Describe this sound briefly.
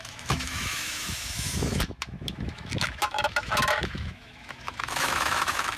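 Car tyre rolling slowly onto objects on asphalt and crushing them.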